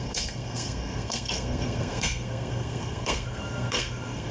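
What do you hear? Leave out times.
Heavy meat cleaver chopping a skinned cow's head on a wooden chopping stump.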